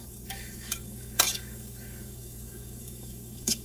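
A metal fork clinking against a stainless steel pot and its lid while picking the scallion and hot pepper out of cooked rice and peas. There are four short clinks, the loudest about one and a half seconds in.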